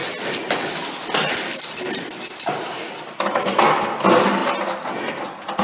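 A bunch of keys jangling, with irregular clicks and knocks from handling.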